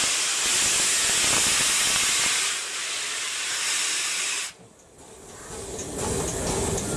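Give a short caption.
Steam locomotive 60163 Tornado, a Peppercorn A1 Pacific, with a loud steady hiss of escaping steam.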